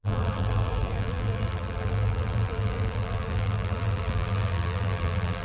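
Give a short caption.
John Deere 3650's 5.9-litre six-cylinder diesel engine running steadily under load while pulling a plough.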